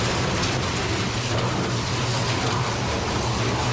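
Kiddie roller coaster train rolling along its track: a loud, steady rumble of the wheels.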